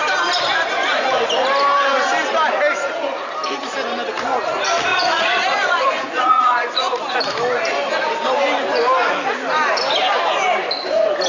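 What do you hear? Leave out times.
Spectators talking and calling out over one another in a gym, with a basketball bouncing on the hardwood floor.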